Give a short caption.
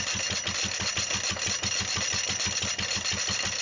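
Lister D single-cylinder stationary engine running steadily with an even beat of firing strokes, belt-driving a corn grinder that is running empty on a test run.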